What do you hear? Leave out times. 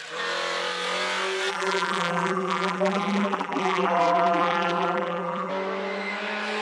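Rally cars, among them Lada saloons, passing one after another at full throttle, their engines revving hard through the gears.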